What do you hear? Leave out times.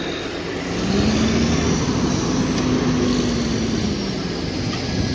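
Heavy diesel dump-truck engines running.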